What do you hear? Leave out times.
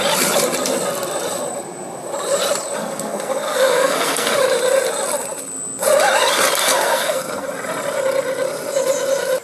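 The brushed 550 electric motor and gear drivetrain of a 1/8-scale RC rock crawler whine under load as the truck climbs over rock. The whine wavers in pitch with the throttle and breaks off briefly a few times.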